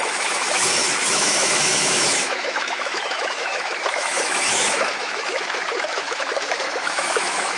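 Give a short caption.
Creek water running and splashing around a 1/14-scale six-track electric RC semi truck as it drives.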